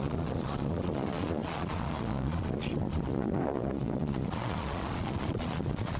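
Loud, steady wind buffeting the camera microphone, a deep rumbling noise with no break.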